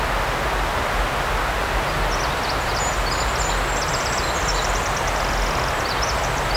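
A small songbird sings a long run of rapid, high-pitched notes. It starts about two seconds in and lasts some four seconds, over a steady background hiss of forest ambience.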